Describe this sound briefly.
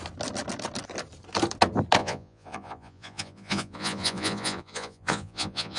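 Busy clatter of knocks, thumps and scrapes as wooden battens, buckets and other junk are handled and moved about inside a dirty van's rear cabin, and its seat fittings are worked on with hand tools. The handling sounds come fast and unevenly.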